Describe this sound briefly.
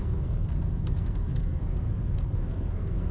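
Road and engine noise heard from inside a moving car's cabin: a steady low rumble of tyres and engine on a winding road.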